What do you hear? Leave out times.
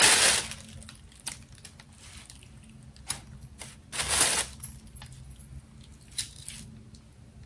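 Rubbery hand-casting mold being peeled off a plaster cast and handled over a plastic bag.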